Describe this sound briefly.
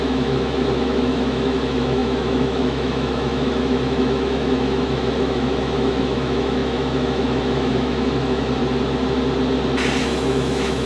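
Steady motor hum with an airbrush hissing as it sprays paint.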